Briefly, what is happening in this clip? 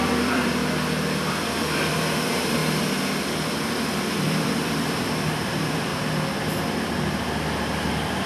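Grand Central Class 180 diesel multiple unit pulling out and accelerating away, its diesel engines running under power with a steady low hum.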